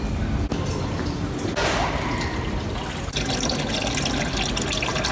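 Water running from a small fountain spout and splashing, a fizzing trickle that comes in about halfway through.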